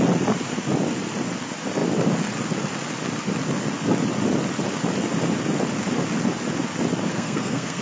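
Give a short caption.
Waterfall in full spate, a heavy muddy torrent plunging down a cliff into spray.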